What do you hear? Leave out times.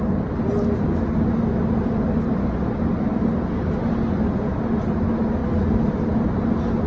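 Steady hum of a JR West 681-series limited express electric train standing at the platform, with a low tone held steady throughout.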